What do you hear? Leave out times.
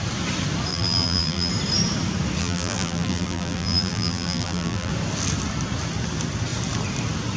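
Steady outdoor background rumble, with faint short high-pitched chirps now and then.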